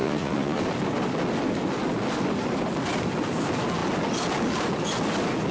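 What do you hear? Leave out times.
Passenger train running along the track.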